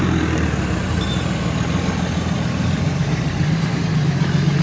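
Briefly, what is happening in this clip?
Off-road 4x4 engines, a Mitsubishi Pajero and a Toyota Land Cruiser among them, running at low speed over rough ground in a run of short clips.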